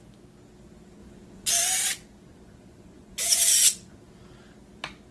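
Servo-driven retractable landing gear on a DJI F450 quadcopter frame, worked from the transmitter switch: the retract servos whir twice, each run about half a second long and about a second and a half apart, as the legs swing. A light click follows near the end.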